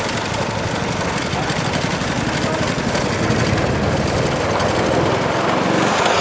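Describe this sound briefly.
Small go-kart engine running continuously as the kart drives along the track, a steady rapid buzzing rattle of engine pulses.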